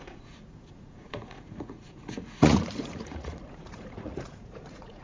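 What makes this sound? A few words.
cardboard box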